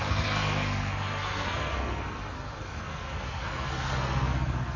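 Motor vehicles passing close by on a road: a van goes past near the start and an SUV about four seconds in, each a swell of engine and tyre noise over a steady low engine hum.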